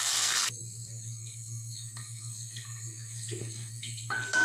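Chopped onions dropped into hot oil, sizzling loudly, cutting off suddenly under a second in; then faint frying and stirring over a steady low hum, with a brief sharp clatter near the end.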